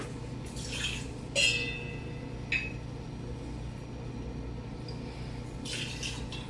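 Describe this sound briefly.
Vodka poured from a bottle into a jigger and a cocktail shaker: a faint trickle of liquid with occasional clinks of glass and metal.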